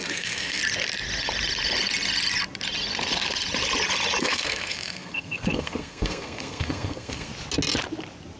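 Hooked bass splashing and thrashing at the surface as it is reeled in on a spinning reel; the water noise stops about five and a half seconds in. A few sharp knocks follow as the fish is handled at the boat.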